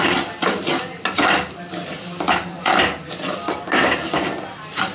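Spatula scraping and stirring samba rava (cracked wheat) in a non-stick pan as it roasts in a spoonful of oil. The strokes are irregular, about two a second, with a sharp knock against the pan about four seconds in.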